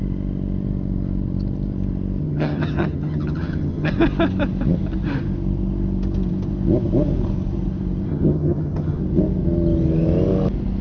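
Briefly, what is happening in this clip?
Motorcycle engines idling at a standstill as a steady low hum.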